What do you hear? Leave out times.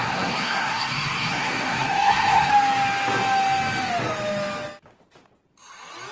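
High whine of a small electric motor driving a 3-inch propeller on an RC hovercraft. The pitch rises as it spins up and wavers slightly as the throttle changes.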